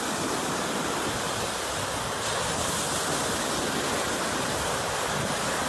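Ocean surf: small waves breaking and foam washing up a sandy beach, a steady rushing noise that grows hissier about two seconds in.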